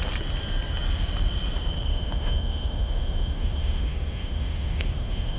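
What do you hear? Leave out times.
Forest insects droning steadily, several high-pitched tones held at once, over a low rumble.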